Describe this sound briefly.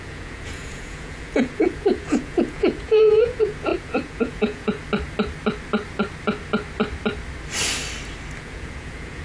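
A woman laughing hard.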